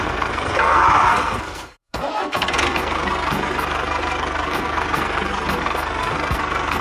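Tractor engine idling steadily with an even low chugging; it breaks off abruptly for a moment about one and a half seconds in, then carries on.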